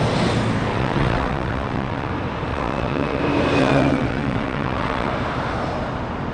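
Steady wind rush and road noise of a touring motorcycle cruising at speed, with the engine's low drone underneath; the noise swells briefly a little past halfway.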